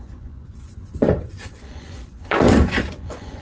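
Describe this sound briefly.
Workshop handling sounds on a wooden workbench: a steel rule, a square and a cardboard template being picked up, slid and set down, giving scattered knocks and clinks with rubbing between.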